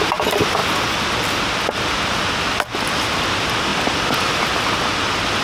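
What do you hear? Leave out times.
Hatchet splitting a hard-to-split piece of firewood on a wooden stump chopping block. There are a few scattered knocks first.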